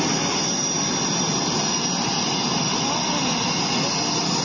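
Jet engines of taxiing jet aircraft running steadily: a high whine over a constant rush of engine noise.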